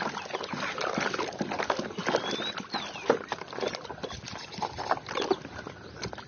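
A hand sloshing and squelching through thick wet mud in a plastic bucket, with irregular wet splats and sucking clicks throughout. A couple of faint short chirps come about two and a half seconds in.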